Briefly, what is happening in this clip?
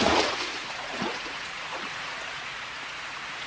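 Heavy rain falling steadily onto standing water, a continuous hiss.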